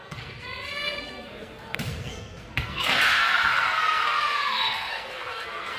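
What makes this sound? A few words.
volleyball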